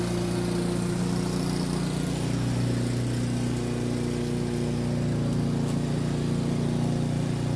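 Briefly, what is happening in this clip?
Single-cylinder petrol engine of a 20-year-old Rover rotary lawnmower running steadily at working speed while cutting grass, a continuous even hum with no break.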